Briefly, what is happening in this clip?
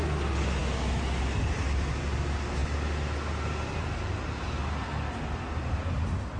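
Street traffic: a motor vehicle passes by.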